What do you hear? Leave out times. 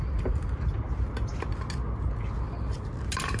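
A metal knife blade scraping and ticking against concrete patio pavers as it is worked into the joints to pry one paver loose.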